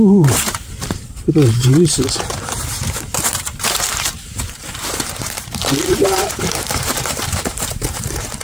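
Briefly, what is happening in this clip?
Aluminium foil crinkling and crackling as a tinfoil packet of campfire-cooked fish is peeled open by hand, in irregular bursts of crackles throughout.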